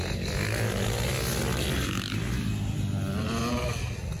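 Dirt bike engines running and revving on a motocross track, the pitch rising and falling as the bikes ride the course.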